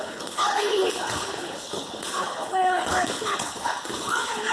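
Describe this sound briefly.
Children's voices and shouts overlapping in a gym hall, with a ball bouncing and thudding on the floor now and then.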